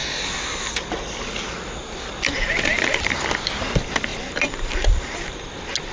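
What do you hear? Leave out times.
Fishing lure and tackle being handled close to the microphone: a string of sharp clicks.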